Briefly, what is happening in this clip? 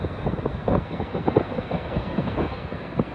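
Jet airliner engines running, heard over heavy wind buffeting on the microphone, with a faint high whine running through.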